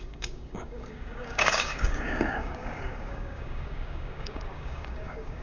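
Plastic building bricks and plates being dropped into a stainless steel bowl and handled among bagged parts: scattered clicks, a sharp clatter with a low thump just before one and a half seconds in, then steady small clicking and rustling.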